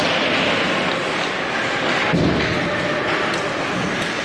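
Ice hockey play in an echoing rink: a steady wash of skate and rink noise, a sharp crack just after the start, and a heavy thud against the boards about two and a half seconds in.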